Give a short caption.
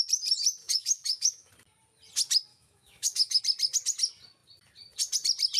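Male brown-throated sunbird singing.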